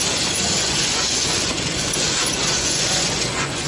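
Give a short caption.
Automatic bottle labelling machine and its conveyors running: a steady mechanical hiss over a low hum, with a few faint clicks.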